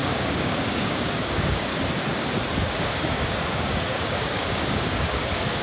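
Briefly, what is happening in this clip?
Khone Phapheng Falls on the Mekong: a steady rush of heavy white water pouring over wide rock cascades.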